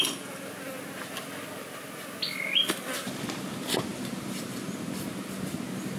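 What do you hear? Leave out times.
Meat cleaver chopping through a raw chicken on a wooden chopping board.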